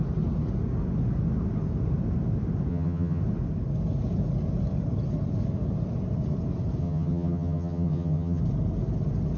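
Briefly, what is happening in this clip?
Steady low rumble of an Airbus A330-300 cabin in cruise, from engine and airflow noise.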